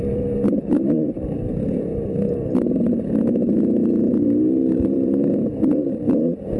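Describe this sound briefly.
Yamaha YZ125 big-bore two-stroke dirt bike engine, heard from on the bike, revving up and down over and over as it is ridden hard along the trail. Occasional sharp knocks come through over the rough ground.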